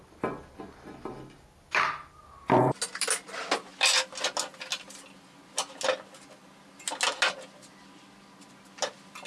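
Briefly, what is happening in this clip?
Workbench handling noise: a Keeway RKS motorcycle exhaust and hand tools being picked up and set down on a wooden bench, with scattered metal clinks, knocks and clatters at irregular intervals.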